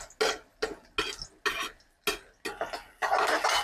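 Metal spoon tapping and scraping against a metal wok while sliced onions are stirred: a run of sharp separate clinks, then a busier burst of scraping about three seconds in.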